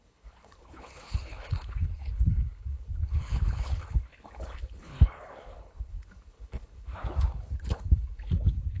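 A person swimming and splashing in water: two long bouts of splashing and sloshing with a deep rumble on the microphone, and a single thump about four and a half seconds in.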